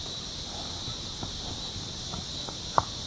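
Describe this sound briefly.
Steady high-pitched chorus of insects droning in a grassy field.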